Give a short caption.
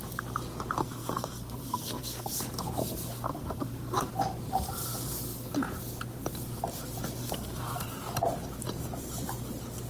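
Jack Russell terrier gnawing on a chew: faint, irregular clicks and crunches of teeth on the chew.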